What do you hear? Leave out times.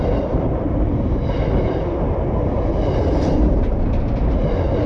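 Pacific National freight train's wagons rolling directly overhead on the rails: a loud, steady rumble with the wheels clacking over the track in a regular beat.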